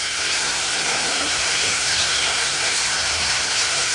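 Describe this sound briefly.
Dried anchovies, chillies and freshly added oyster sauce sizzling in hot oil in a wok as they are stirred with a wooden spatula, a steady frying hiss.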